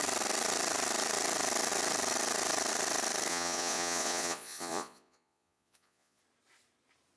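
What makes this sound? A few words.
impact wrench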